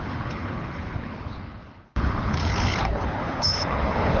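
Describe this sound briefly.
Steady road and wind noise while riding a bicycle on city streets, with a strong low rumble.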